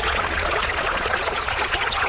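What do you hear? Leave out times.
Shallow creek water running over rocks, a steady low rush, with a steady high-pitched whine running underneath.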